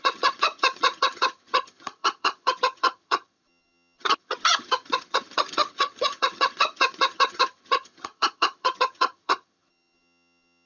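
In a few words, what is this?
chicken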